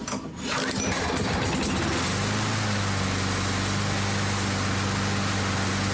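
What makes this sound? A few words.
lawn mower engine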